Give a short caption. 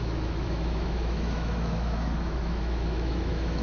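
U650 tractor's diesel engine running steadily under load while pulling a plough, heard from inside the cab.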